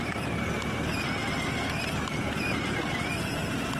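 Children's electric ride-on toy jeep driving over wet asphalt: a steady, slightly wavering high whine from its motor over the rolling noise of its wheels.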